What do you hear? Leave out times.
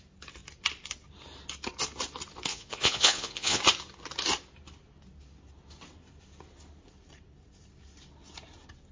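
Paper sticker packets being torn open and their wrappers crinkled by hand.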